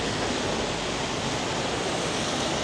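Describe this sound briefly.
Rainy city street: a steady hiss of rain and tyres on wet pavement, with traffic passing.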